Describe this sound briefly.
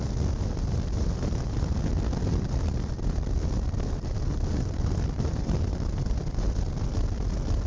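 Steady wind rumble on a motorcycle-mounted camera's microphone while riding at road speed, mixed with the motorcycle's engine and road noise.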